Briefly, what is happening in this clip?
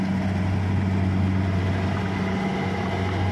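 Kubota DC-70 Pro combine harvester's diesel engine running steadily with a low hum while it harvests.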